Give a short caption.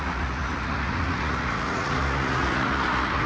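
Street traffic.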